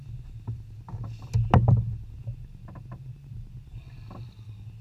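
Water slapping against the hull of a small fishing boat, with a steady low rumble, scattered knocks from handling gear on board, and one loud knock a little under two seconds in.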